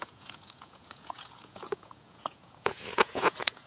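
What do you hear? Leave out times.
Plastic bag crinkling and rustling in irregular bursts as it is handled, with scattered crunches.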